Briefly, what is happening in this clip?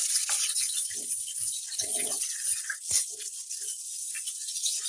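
Sliced onions hitting hot oil in a heavy-bottomed kadhai.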